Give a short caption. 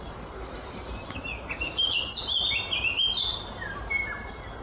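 Wild birds calling.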